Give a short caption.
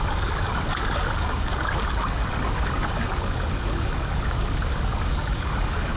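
River water moving along the rocks with a steady low rumble, broken by several short splashes from a hooked fish thrashing at the surface as it is played on a bent spinning rod.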